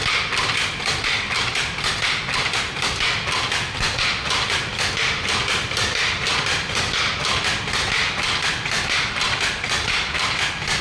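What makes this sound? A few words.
loom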